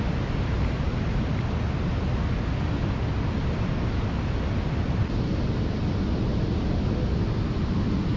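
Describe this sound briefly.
Muddy river water pouring over a low concrete weir and churning in the rapids below: a loud, steady rush of water.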